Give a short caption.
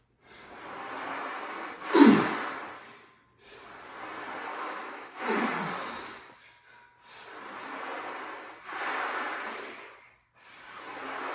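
A man breathing hard from exertion through a set of Smith machine presses.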